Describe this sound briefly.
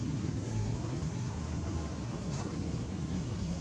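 Steady low rumbling noise.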